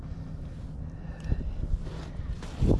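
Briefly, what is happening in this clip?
Wind buffeting the microphone as a low rumble.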